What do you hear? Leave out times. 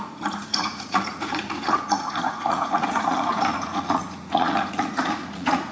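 Liquid sloshing and splashing as a spoon stirs it in a glass measuring jug, with irregular clinks of the spoon against the glass.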